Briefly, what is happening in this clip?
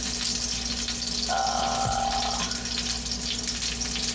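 Beef burger patties sizzling and crackling steadily in a nonstick frying pan.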